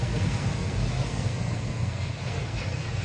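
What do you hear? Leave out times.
Ocean surf: a steady, low rushing rumble of waves breaking.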